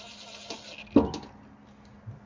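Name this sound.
power drill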